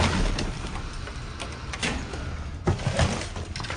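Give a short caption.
Cardboard boxes, plastic bags and packaging in a dumpster being rummaged through by hand: irregular rustling and crinkling.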